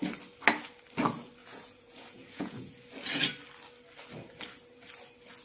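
Metal spoon stirring and scraping thick cooked semolina pongal in a stainless steel pan, in irregular strokes, the strongest about halfway through.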